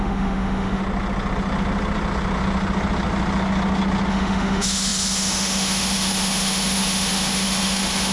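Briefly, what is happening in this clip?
2007 Sterling LT9513 quad-axle dump truck's diesel engine idling steadily with the dump body raised.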